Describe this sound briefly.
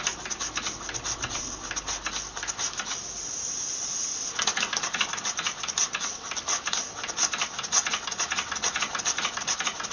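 Mamod SP7 twin-cylinder sleeve-valve model steam engine running fast, its exhaust beats a rapid even clicking over a steady hiss.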